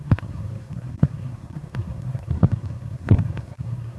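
A run of sharp clicks and knocks at uneven intervals, about seven in all, the loudest two a little past the middle, over a faint steady low hum.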